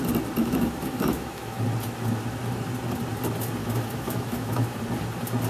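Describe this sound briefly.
A DeMarini Prism+ composite softball bat is pressed and turned between the rollers of a hand-cranked bat-rolling machine, giving irregular clicks and creaks over a low hum.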